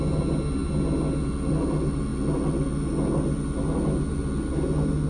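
Organ blower's electric motor running with its bearings rattling, like a bunch of marbles rattling around in a cage: the sign of failing bearings. A steady low hum and a thin high whine run under the rattle.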